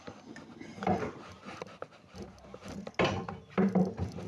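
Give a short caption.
Irregular knocks, clicks and rattles of shotgun-shell reloading tools and parts being handled on a wooden tabletop.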